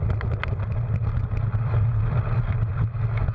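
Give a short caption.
Wind rushing over a handlebar-mounted action camera and a cyclocross bike's tyres rolling on a dirt course, with frequent small clicks and knocks as the bike rattles over bumps.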